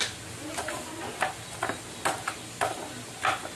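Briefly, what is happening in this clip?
A plastic paint tray scraping briefly as it is set down on a tiled floor.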